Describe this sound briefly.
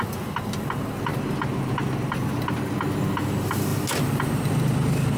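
Inside a lorry cab, the diesel engine runs steadily.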